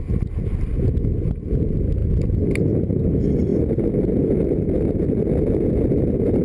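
Wind buffeting the camera's microphone during a paraglider flight: a steady low rumble of rushing air.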